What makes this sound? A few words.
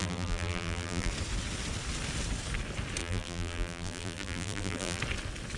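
wind noise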